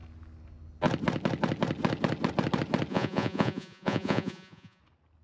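A Diamondback DB15 AR-15 rifle in 5.56 fired in a fast string of about twenty shots, roughly six a second, starting a little over half a second in. After a short break come two more shots.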